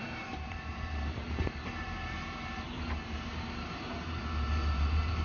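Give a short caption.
Eicher 650 4WD tractor's diesel engine running steadily under load at about 1500 rpm, driving a BULL backhoe attachment's hydraulics as it digs and dumps soil, with a hydraulic whine that shifts in pitch.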